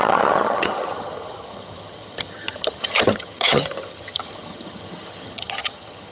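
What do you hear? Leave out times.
A single shot from a Savage 220 bolt-action 20-gauge shotgun firing a sabot slug.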